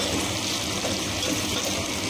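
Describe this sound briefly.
Onions and masala frying in hot oil in a cooking pot, sizzling steadily with fine crackles, as tomatoes go in.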